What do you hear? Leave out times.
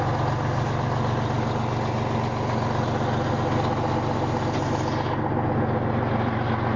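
Scania 112-360 truck's 11-litre straight-six turbo diesel idling steadily.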